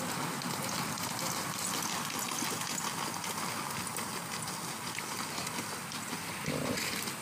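Hoofbeats of a horse cantering on a sand arena: a quiet, irregular run of soft hoof strikes.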